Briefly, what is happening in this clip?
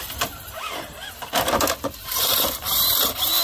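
Radio-controlled scale rock crawler with a brushed electric motor, whining in short bursts as it climbs loose rock, with tires and chassis scraping on stone.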